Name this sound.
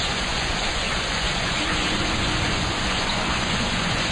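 pouring water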